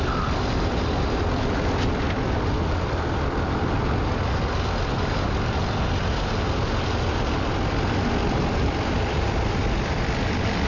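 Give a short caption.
Onboard sound of a Briggs & Stratton LO206 single-cylinder four-stroke kart engine running at racing speed.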